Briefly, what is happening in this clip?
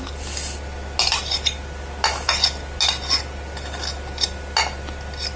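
A spoon clinking and tapping against a ceramic spice dish, knocking ground garam masala into a glass bowl.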